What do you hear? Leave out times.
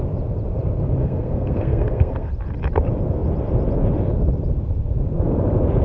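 Rushing wind from the airflow of a paraglider in flight, hitting the camera microphone as a loud, steady low rumble.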